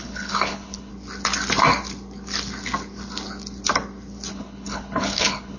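Hands kneading stiff atta dough in a ceramic plate, with a run of soft, irregular squishes and crackles as the knuckles press and fold it, and a sharper knock about one and a half seconds in. The dough is still too stiff and has just had a little water worked in.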